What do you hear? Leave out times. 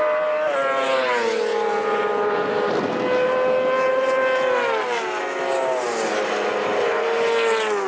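Racing sidecar engine running hard at speed.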